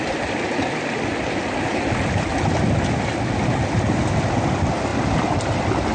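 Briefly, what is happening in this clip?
A rocky mountain stream rushing steadily over stones.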